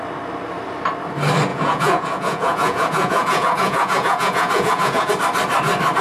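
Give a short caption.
Angle grinder running steadily as it smooths a wooden axe handle.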